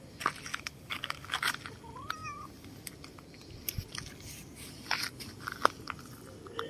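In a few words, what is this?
cat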